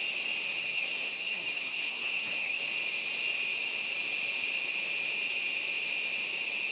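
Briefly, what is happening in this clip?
Rockwell B-1B Lancer's General Electric F101 turbofan engines idling while the bomber stands parked: a steady high-pitched jet whine over a rushing hiss.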